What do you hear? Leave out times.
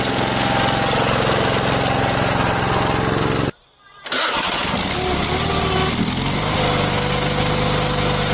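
Small tractor engines running steadily. First a compact loader tractor's engine runs as it dumps a bucket of dirt.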